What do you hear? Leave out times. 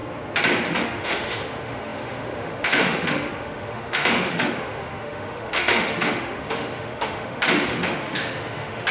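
Electric TV lift in a road case lowering, its motor running with a steady hum.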